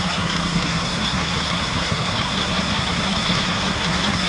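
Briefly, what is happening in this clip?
Heavy diesel truck engine idling steadily, a constant low hum.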